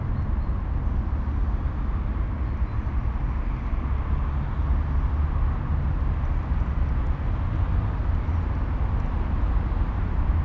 The Car Park Mere, Mere Ln, Scarborough, United Kingdom - The Mere ... daylight breaks ...
The Mere ... daylight breaks ... groups of canada and greylag geese take to the air ... bird calls and wing beats also from ... mute swan ... moorhen ... mallard ... grey heron ... black-headed gull ... blackbird ... magpie ... crow ... mandarin duck ... wren ... redwing ... chaffinch ... dunnock ... wood pigeon ... domesticated goose ... lavaliers clipped to sandwich box ... plenty of noise from the morning commute ...
13 December 2018